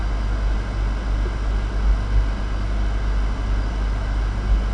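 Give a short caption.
Steady background hiss with a low hum underneath, the room and microphone noise of a voice-over recording with no speech.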